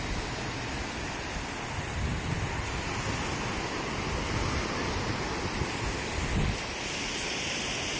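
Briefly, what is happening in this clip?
Sea surf washing steadily onto a sandy beach, waves breaking along the shore, with low gusts of wind buffeting the microphone now and then.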